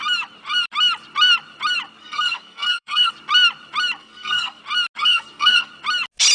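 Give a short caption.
Gulls calling.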